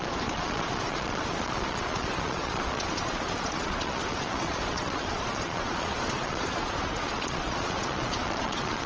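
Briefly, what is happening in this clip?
Steady rain falling, a constant hiss with scattered crisp drop ticks.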